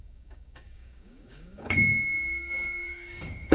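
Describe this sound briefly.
Ball-peen hammer tapping a new U-joint bearing cap into the drive-shaft yoke of a 1985 Honda FL350 Odyssey, held in a steel bench vise.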